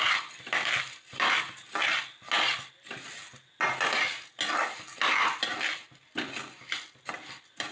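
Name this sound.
stirring lentils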